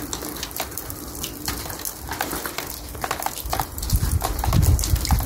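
Falling snow pattering faintly as irregular soft ticks. A low rumble builds from about four seconds in.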